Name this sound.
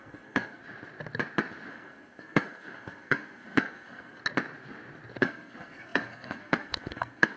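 fireworks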